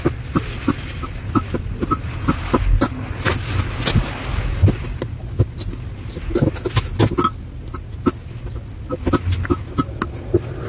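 Metal fish-bone tweezers and a knife clicking and tapping against a plastic cutting board and a glass bowl while pin bones are pulled from a raw fish fillet: a quick, irregular run of short, sharp clicks.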